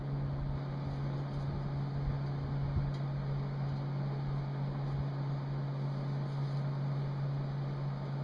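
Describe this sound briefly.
Steady low motor hum.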